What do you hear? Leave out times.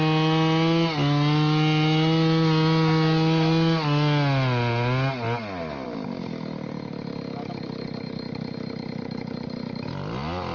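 Stihl 070 (MS720) two-stroke chainsaw cutting into the base of a large tree trunk at full throttle.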